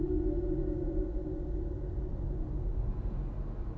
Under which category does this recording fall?
Soundscapes > Other